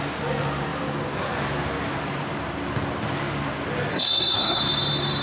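A referee's whistle blown once about three and a half seconds in, a long, steady, high blast and the loudest sound, over the steady hum of the sports hall.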